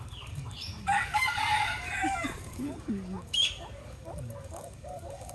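Alexandrine parakeets calling: four quick falling chirps at the start, and a single sharp squawk a little past the middle. Between them, about half a second in, comes the loudest sound: a harsh, drawn-out call lasting about a second and a half.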